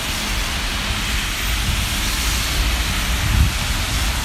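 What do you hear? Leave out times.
Steady city street noise with traffic going by and wind buffeting the microphone, with no single event standing out.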